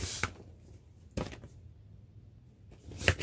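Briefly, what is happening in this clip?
Manual air pump inflating a vinyl inflatable rooster.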